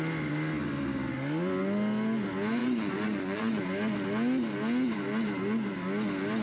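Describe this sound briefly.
Ski-Doo Freeride snowmobile's two-stroke engine revving up and down again and again as the throttle is worked.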